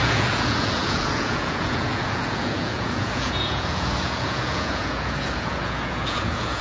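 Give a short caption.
Steady road traffic noise from cars passing on a city street.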